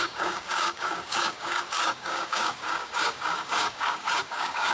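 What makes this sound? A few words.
hand saw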